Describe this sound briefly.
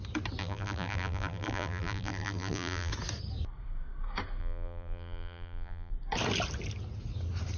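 A French bulldog chewing and mouthing a wet rubber fish toy.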